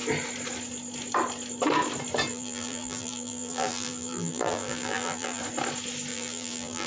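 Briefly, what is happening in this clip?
A few sharp knocks and clatters of bowls, utensils and a plastic bag being handled during food preparation.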